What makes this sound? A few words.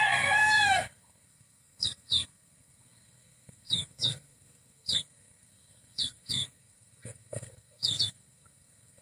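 rooster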